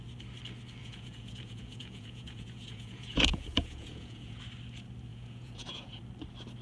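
A flat paintbrush brushing faintly across paper, with two sharp knocks close together about halfway through as the brushes in the tray are handled and the camera is jolted.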